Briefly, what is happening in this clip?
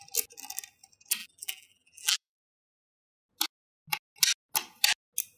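Small magnetic balls clicking and snapping together in quick runs of sharp clicks.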